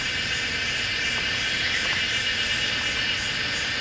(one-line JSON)
{"title": "草楠濕地, 埔里鎮桃米里, Taiwan - Cicada and birds sounds", "date": "2016-06-07 12:13:00", "description": "Bird sounds, Cicada sounds\nZoom H2n MS+XY", "latitude": "23.95", "longitude": "120.91", "altitude": "591", "timezone": "Asia/Taipei"}